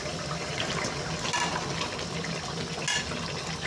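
A steel spoon scrapes chicken pieces off a plate into a kadai of masala gravy, which sizzles faintly. The spoon clinks sharply twice, about a second and a half apart.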